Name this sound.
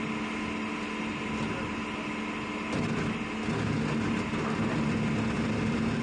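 engine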